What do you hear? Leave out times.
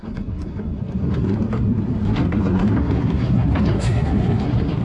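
Wheeled tool trolley rolling over wooden pontoon decking.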